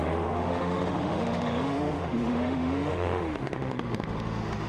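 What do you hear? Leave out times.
Suzuki RM125 motocross bike's two-stroke single-cylinder engine ridden hard on a dirt track, its pitch repeatedly climbing and dropping as the rider accelerates, shifts and backs off for corners.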